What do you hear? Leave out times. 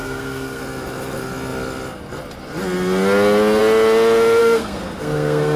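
Twin-cylinder two-stroke engine of a Lambretta TargaTwin 275cc scooter under way, its pitch rising as it accelerates.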